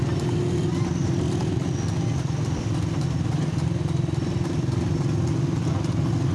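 Motorcycle engines running steadily alongside a trotting tanga horse, whose hooves clop on the paved road under the drone.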